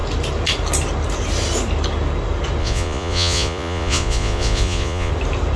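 Chewing, lip smacks and wet clicks of someone eating rice with his fingers, with sharper clicks about half a second in and near the end, over a steady low hum.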